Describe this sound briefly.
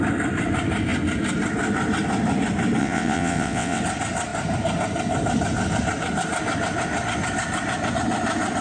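Diesel train engine running steadily, an even drone.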